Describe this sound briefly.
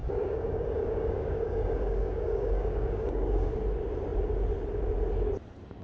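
Inside a moving airport-line commuter train car: a loud, steady running rumble.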